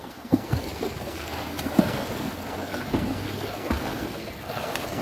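Water splashing and churning from a swimmer's butterfly stroke, with a soft splash every second or so as the arms and body strike the water.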